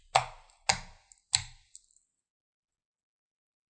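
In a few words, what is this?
slime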